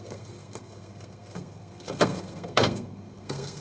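A cut MDF sheet being lifted and slid off the laser cutter's metal honeycomb bed: two sharp knocks, a little after two seconds and near three seconds, then a short scrape, over a steady machine hum.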